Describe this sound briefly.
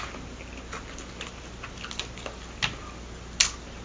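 Boiled crawfish shells being cracked and peeled by hand: a handful of sharp, scattered cracks and clicks.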